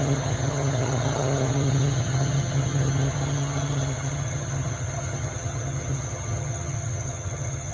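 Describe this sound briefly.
Diode laser engraver running a burn on a rotary turntable: its stepper motors hum, the pitch and loudness shifting as the dowel turns and the head moves, over a constant high-pitched whine.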